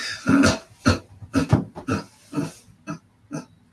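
A man laughing hard in short breathy bursts, about two a second, ending in a longer drawn-in breath near the end.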